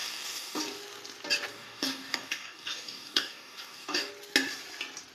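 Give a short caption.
Chicken pieces sizzling in a stainless steel pot while a utensil stirs them, scraping and clinking against the metal many times.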